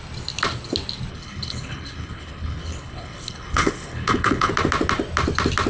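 Typing on a computer keyboard: two single keystrokes about half a second in, then a quick run of keystrokes from about four seconds on.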